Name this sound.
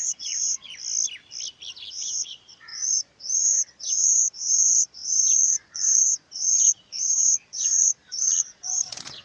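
nestling birds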